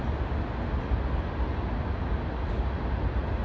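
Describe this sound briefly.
Steady low outdoor rumble and hiss, with a few faint, short bird chirps above it.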